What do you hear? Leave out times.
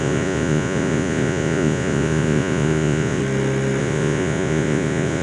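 Motorboat engine running at a steady speed, an even drone that holds one pitch throughout.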